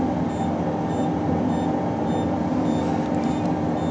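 Anaesthesia patient monitor giving a short high pulse beep about once a second over a steady machine hum.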